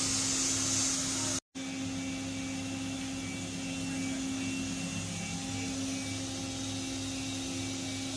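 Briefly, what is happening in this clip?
Roku-Roku Sanyo HC-658 vertical machining center running: a steady machine hum and whine of several held tones under a high hiss.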